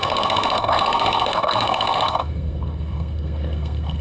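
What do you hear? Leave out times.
Magpul Masada airsoft rifle firing on full auto, heard from a camera mounted on the gun.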